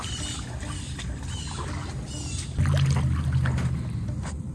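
Helicopters droning low in the distance, growing louder for about a second and a half near the middle, over sloshing floodwater, with high chirping frog calls repeating every second or so.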